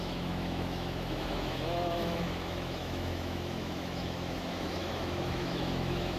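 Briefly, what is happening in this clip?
Steady low hum of dairy-farm machinery running, with an even, unchanging drone.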